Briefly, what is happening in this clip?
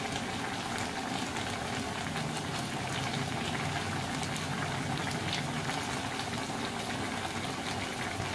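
Pinakbet vegetable stew simmering in a metal pot: a steady bubbling and sizzling with many small pops and crackles over a low hum.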